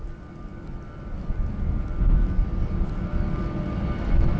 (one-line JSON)
{"title": "Saint-Nazaire, France - Le vent s'emportera...", "date": "2015-09-22 19:59:00", "description": "Le vent s'engouffre dans l'allée entre deux usines. Comme un intrus, il tente de passer un portail en fer, sans parvenir à l'ouvrir.", "latitude": "47.28", "longitude": "-2.20", "altitude": "4", "timezone": "Europe/Paris"}